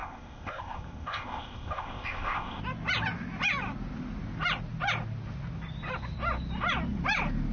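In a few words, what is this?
puppy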